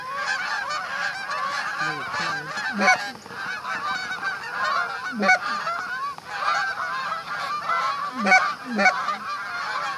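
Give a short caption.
Canada geese honking: a flock's continuous distant chatter.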